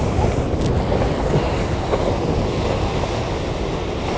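Strong wind buffeting the microphone over the steady rush of water along the hulls of a Hobie 16 catamaran sailing fast in a gale.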